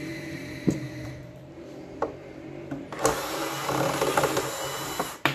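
Cordless electric screwdriver whirring on the screws of a power amplifier's metal case, loudest for about two seconds in the second half, with a quick run of clicks just after it stops.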